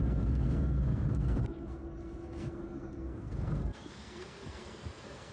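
Car on the move: a steady low road and engine rumble that drops off abruptly a little under one and a half seconds in, leaving a quieter hum with one steady tone, which itself cuts to a lower background about three and a half seconds in.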